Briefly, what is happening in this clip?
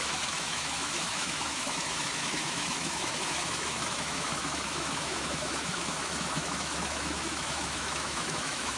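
Water running steadily into a koi pond, an even trickling, splashing hiss with no change.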